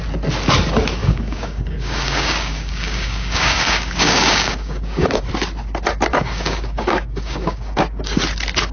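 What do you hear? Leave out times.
Scattered small clicks, taps and crinkling, as of objects being handled at close range.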